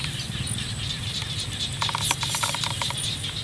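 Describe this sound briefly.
Insects chirring steadily in the grass over a low steady rumble, with scattered light clicks and rattles from a wire fan guard being handled and set down.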